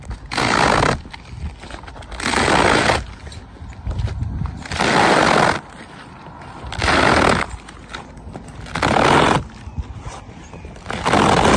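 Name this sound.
roofing membrane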